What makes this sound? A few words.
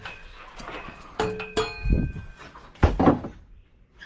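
machine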